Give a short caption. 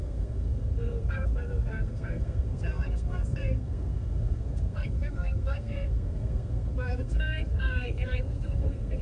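Steady low road and engine rumble inside a moving car's cabin, with a woman talking over it throughout.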